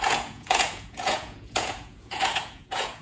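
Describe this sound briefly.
Hand-twisted pepper mill grinding peppercorns.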